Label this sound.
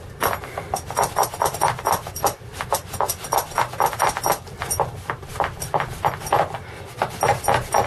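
cloth rubbing leather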